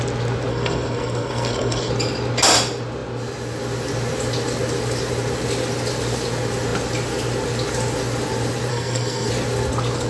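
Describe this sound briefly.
Wooden spoon stirring macaroni and chicken in a stainless steel pot, with scattered light clicks and scrapes against the pot, over a steady low hum.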